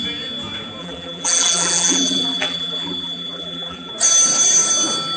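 A telephone ringing, in three rings about two and a half seconds apart, played back as a recorded effect over loudspeakers, with voices underneath.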